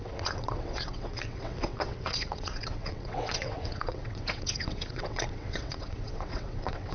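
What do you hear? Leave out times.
Close-miked eating: a person biting and chewing food.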